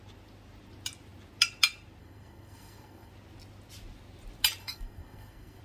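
A metal spoon clinking against a glass food container as food is scooped out: a few sharp clinks, the loudest a quick pair about one and a half seconds in and another about four seconds in, over a low steady hum.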